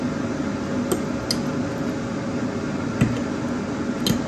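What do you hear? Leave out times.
Knife and fork clicking lightly against a ceramic plate a few times while cutting into poached eggs, over a steady background hum.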